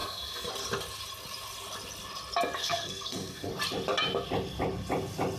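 Beef pieces sizzling in hot oil in an aluminium pot while a wooden spatula stirs them, scraping and knocking against the pot; the knocks come thick and fast from about two and a half seconds in.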